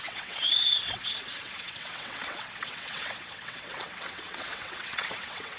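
Steady outdoor hiss of open-air ambience, with one short high-pitched chirp about half a second in.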